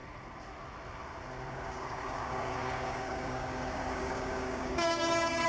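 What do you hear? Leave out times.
EMD WDP4 diesel-electric locomotive's two-stroke engine running hard under load, growing louder as it approaches.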